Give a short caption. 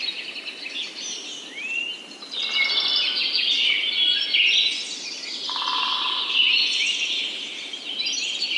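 Several songbirds singing and calling in a busy chorus of high chirps and warbles.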